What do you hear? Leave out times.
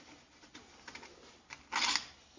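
Hands working the plastic air filter back plate off an Echo PB-500T backpack blower: scattered clicks, knocks and rattles of plastic parts.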